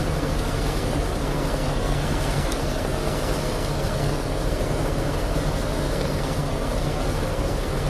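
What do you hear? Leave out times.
Inside a city bus: the engine running with steady road and cabin noise.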